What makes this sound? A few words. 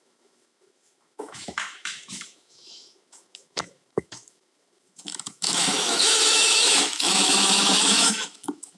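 cordless drill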